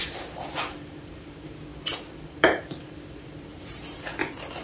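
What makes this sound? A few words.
wallpaper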